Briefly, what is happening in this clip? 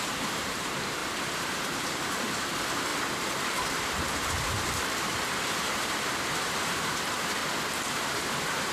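Steady rain falling: an even hiss with faint scattered ticks of individual drops.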